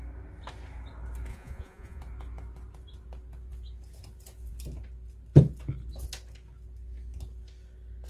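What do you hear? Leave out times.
A wooden-mounted rubber stamp being set down, pressed and lifted on book pages over a cutting mat: scattered light knocks and taps.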